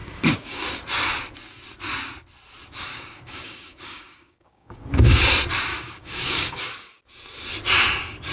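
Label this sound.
breathing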